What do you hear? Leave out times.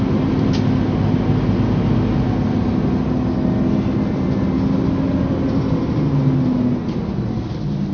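Scania OmniCity city bus heard from inside the passenger cabin while driving: a steady engine and driveline drone whose pitch steps up and down as the bus changes speed.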